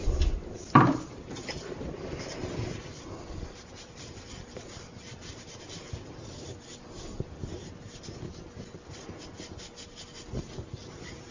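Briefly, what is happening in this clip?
A wooden proofing basket knocking on a wooden peel as a sourdough boule is turned out.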